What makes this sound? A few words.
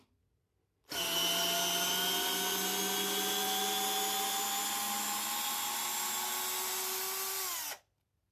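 cordless drill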